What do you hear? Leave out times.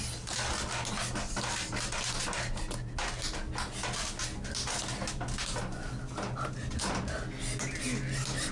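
A rapid, irregular run of sharp clicks and knocks over a low, steady hum.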